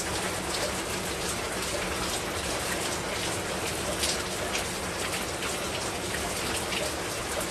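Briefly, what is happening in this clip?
Steady heavy rain falling.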